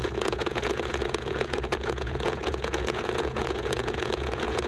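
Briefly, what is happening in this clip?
Steady road and engine noise heard inside a car's cabin, with a dense run of sharp ticks from hail striking the windshield and roof.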